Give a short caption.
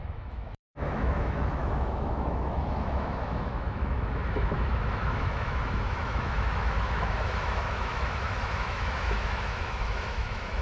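Dutch NS electric passenger trains running by on the line.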